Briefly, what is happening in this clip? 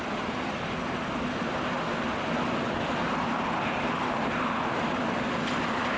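ST48 diesel locomotive running as it approaches hauling a train of freight wagons.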